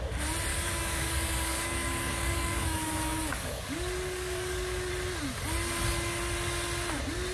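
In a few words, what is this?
RC excavator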